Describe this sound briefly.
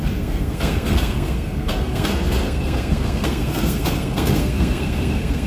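R142 subway train pulling into the station and slowing to a stop.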